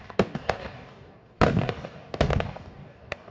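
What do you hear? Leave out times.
Fireworks display: sharp bangs and crackling in quick clusters.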